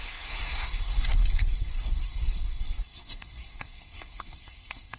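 Water splashing and churning after a person jumps feet-first into a river, with a heavy low rumble. It cuts off abruptly about three seconds in, leaving only faint light clicks.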